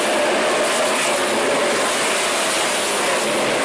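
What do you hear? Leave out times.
NASCAR Cup stock cars racing past at speed: the V8 engines of the field make a continuous, very loud drone whose pitch wavers slightly as cars come and go.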